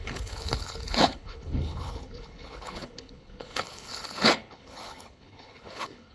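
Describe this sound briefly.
Plastering trowel scraping and spreading wet cement mortar onto a concrete-block wall, in a few short, separate strokes.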